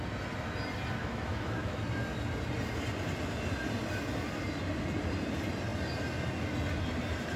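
Double-stacked container cars of a CSX intermodal freight train passing close by, the wheels running steadily over the rails.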